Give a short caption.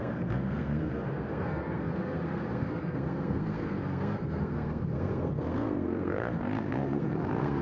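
Racing quad ATV engines revving hard, the pitch rising and falling over and over as the riders work the throttle.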